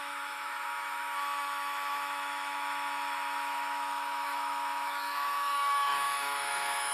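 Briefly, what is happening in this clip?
Small electric drill with a fine bit running at a steady high-pitched whine while drilling component holes through an etched copper circuit board.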